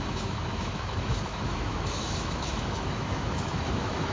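A train running with a steady low rumble and scattered clicks, and a short hiss about two seconds in.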